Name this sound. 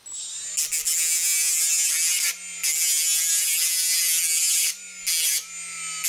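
die grinder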